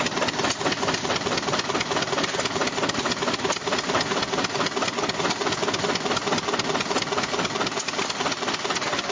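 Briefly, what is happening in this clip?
Ford Model A four-cylinder flathead engine, built as an open cut-away display with its transmission attached, idling steadily with a rapid, even beat.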